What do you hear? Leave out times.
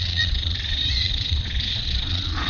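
Evening chorus of insects: a steady high buzz.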